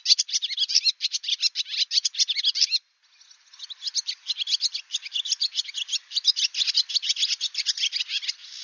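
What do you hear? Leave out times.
Barn swallow singing: a fast, continuous twittering of high chirps.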